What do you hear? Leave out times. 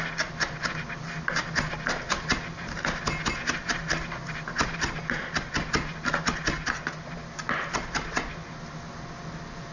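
Chef's knife chopping fresh parsley on a cutting board.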